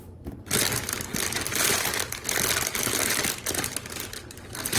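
Plastic Lego parts bags crinkling as they are handled and rummaged through. The crinkling starts about a second in and goes on steadily, with small clicks of loose pieces mixed in.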